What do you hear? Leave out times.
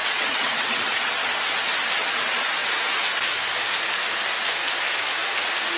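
Steady rain falling on dense foliage, an even hiss.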